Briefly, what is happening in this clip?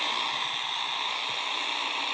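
Static hiss from a Tecsun R9012 portable shortwave radio's speaker while it is tuned.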